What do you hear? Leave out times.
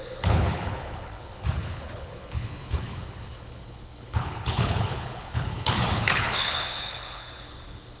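Volleyball being played in a gymnasium: repeated sharp slaps of the ball off players' hands and forearms, and thuds of it on the wooden floor, echoing in the hall.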